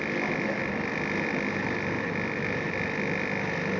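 Magimix 4200 food processor running with its dough blade, kneading brioche dough: a steady motor drone with a constant high whine.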